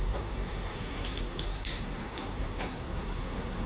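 A few faint, sharp metallic clicks and ticks, one a little louder near the middle, as a caliper is fitted over a brass rifle cartridge and the cartridges are handled on a table, over a low steady hum.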